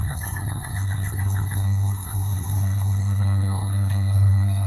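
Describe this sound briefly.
Evening insect chorus: a steady high shrill of crickets and other insects.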